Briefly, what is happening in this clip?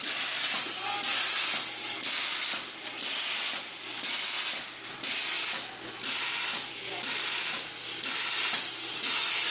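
Meheen bottle filler in its auto-clean cycle, pumping PBW cleaning solution through its valves and spraying it out.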